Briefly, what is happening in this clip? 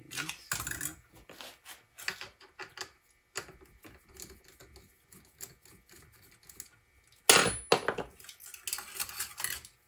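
Scattered clicks and clatter of small metal parts and tools as hands work the drill chuck, hose clamp and wire spool of a homemade coil-winding jig.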